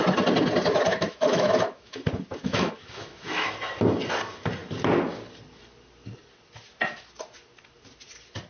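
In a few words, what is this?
rasp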